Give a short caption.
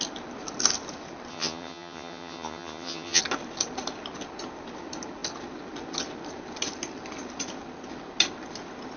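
A person biting and chewing KFC Hot & Crispy fried chicken, with many scattered short crunches and mouth clicks over a steady low background noise.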